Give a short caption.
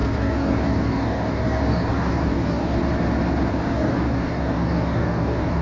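Loud, steady din of a ship's engine room with diesel engines running.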